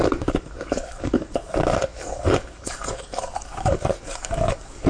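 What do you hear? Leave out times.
Close-miked biting and crunching of a frosty block of purple flavoured ice: many irregular crisp crunches and chews follow one another throughout.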